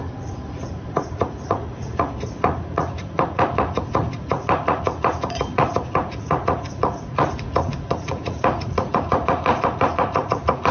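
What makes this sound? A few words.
cleaver chopping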